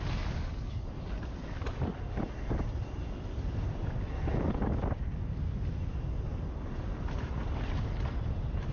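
Wind buffeting an action camera's microphone over the rolling of mountain bike tyres on a dirt and leaf-covered trail. A few sharp knocks from the bike come about one and a half to two and a half seconds in, and there is a louder rush of tyre and brush noise a little past halfway.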